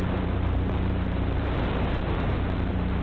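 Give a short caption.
Electric motor and propeller of an FPV aircraft running at steady cruise throttle, a constant drone mixed with wind rush on the onboard microphone.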